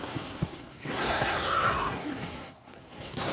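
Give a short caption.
Nylon tent fabric and gear rustling and shuffling as a camper gets up and climbs out of a tent.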